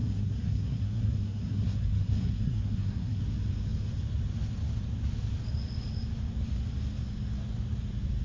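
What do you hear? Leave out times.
A steady low hum throughout.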